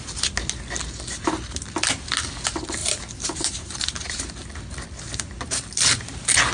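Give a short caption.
Adhesive tape being pulled, torn and crumpled by hand, with scattered sharp clicks and rustles as faux-leather straps on a mask are handled.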